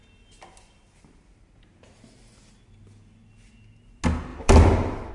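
A door being shut: a thump, then a louder slam about half a second later that dies away over about a second.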